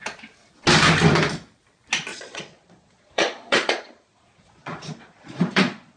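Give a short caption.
Plastic toys clattering in a wooden toy-table storage bin, and the table's hinged wooden lid knocking shut, in a string of separate knocks and rattles.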